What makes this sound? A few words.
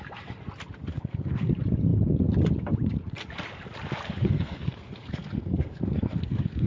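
wind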